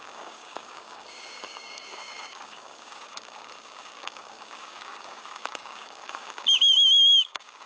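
A short, loud, warbling trill on a dog whistle near the end, over the steady rustle and crackle of footsteps through forest undergrowth. A fainter, steady whistle-like tone sounds briefly about a second in.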